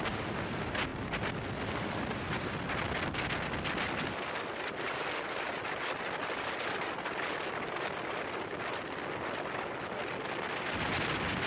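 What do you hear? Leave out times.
Wind blasting the microphone of a speedboat under way, with the rush of its wake.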